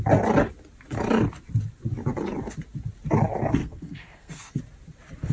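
A Pomeranian puppy growling in several short, irregular bursts while it plays with a toy: play growling.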